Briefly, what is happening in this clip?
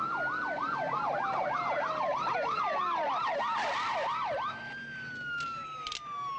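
Police car sirens wailing in long rising and falling sweeps, two or more overlapping.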